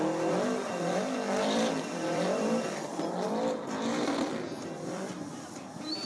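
Subaru Impreza STI's turbocharged flat-four engine revving up and down again and again as the car drifts, with tyre squeal. The engine pitch rises and falls about twice a second.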